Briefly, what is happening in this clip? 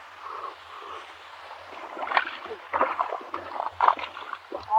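Bare feet and hands squelching and sloshing in shallow mud and water.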